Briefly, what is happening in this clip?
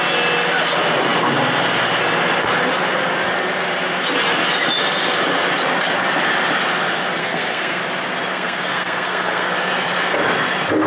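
Volvo EC700B LC crawler excavator working: its diesel engine runs steadily under hydraulic load as the boom raises and swings, with scattered metallic clanks and squeals.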